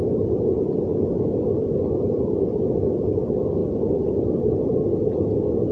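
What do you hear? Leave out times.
Heavy rain as a steady, muffled rush with no breaks or changes.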